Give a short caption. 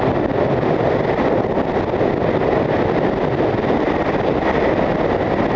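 Wind rushing over a helmet camera's microphone as a skier gathers speed downhill.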